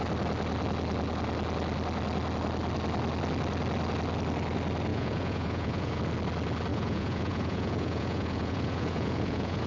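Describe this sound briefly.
Cessna 150M's four-cylinder engine and propeller running steadily at low taxiing power, heard inside the small cabin.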